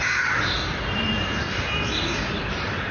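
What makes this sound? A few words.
crow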